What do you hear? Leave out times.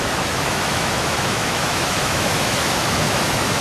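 Rough ocean surf breaking, a constant, even rush of white water with no single wave standing out.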